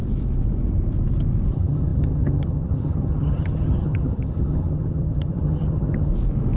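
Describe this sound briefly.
Steady low rumble of a car driving, road and engine noise, with faint scattered ticks throughout.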